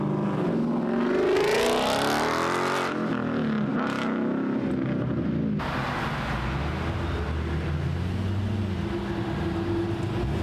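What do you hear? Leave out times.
Performance car engines accelerating past one after another, revving up and dropping back several times as they shift through the gears.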